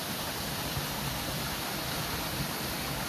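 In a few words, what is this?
creek cascade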